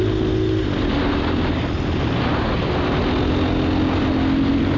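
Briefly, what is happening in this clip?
2017 KTM 500 dirt bike's single-cylinder four-stroke engine running at road speed under the rider, its pitch shifting several times as the throttle and gears change.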